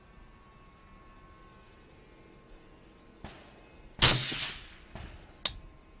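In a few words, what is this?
rifle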